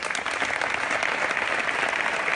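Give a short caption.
Audience applauding.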